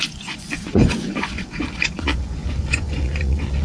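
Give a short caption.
Close-up chewing of steak: small wet clicks and crunches of mouth sounds.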